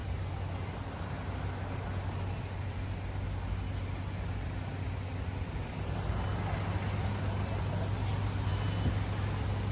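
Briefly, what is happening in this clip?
City bus engine idling with a steady low hum that swells at times, amid bus-interchange vehicle noise.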